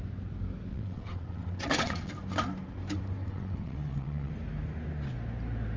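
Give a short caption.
Steady city traffic rumble.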